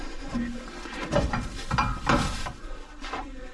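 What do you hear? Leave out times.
Irregular metallic clanks and rattles as a compressed coil spring and a tubular lower control arm are worked into place by hand.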